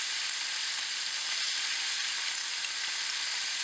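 Cauliflower florets and potato pieces frying in hot oil in a nonstick pan, giving a steady sizzle.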